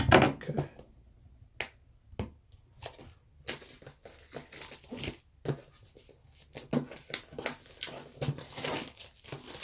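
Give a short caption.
Cardboard product-box packaging being torn open and handled.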